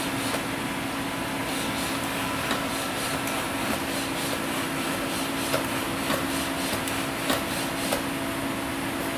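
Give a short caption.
DLR TORO torque-controlled humanoid robot running: its powered joint drives give a steady hum with two low tones.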